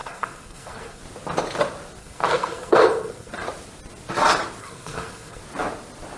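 Footsteps scuffing and crunching at an uneven pace, about one every half second to a second, with one sharp knock about two and a half seconds in.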